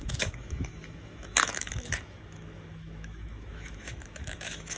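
Plastic toy fruit being cut apart with a toy knife: the Velcro joining the halves tears with a loud short rasp about one and a half seconds in, among lighter plastic clicks and scrapes.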